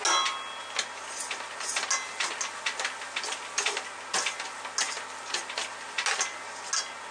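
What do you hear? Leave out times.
A kitchen utensil knocking and scraping against a stainless steel mixing bowl as flour is folded into sponge cake batter.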